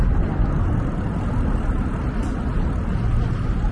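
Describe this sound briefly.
City road traffic.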